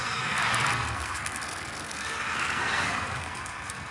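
Two road vehicles driving past one after the other. The tyre and engine noise swells and fades about a second in, then again about two seconds later.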